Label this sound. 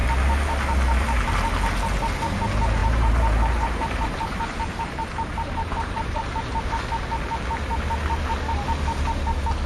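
level crossing bell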